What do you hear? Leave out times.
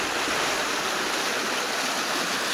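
Fast-flowing stream rushing over rocks and through rapids.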